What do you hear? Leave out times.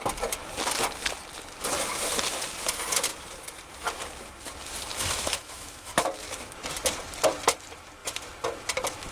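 Scattered knocks, taps and scraping from a Mastercool evaporative cooler's housing being handled and shifted in its wall mount.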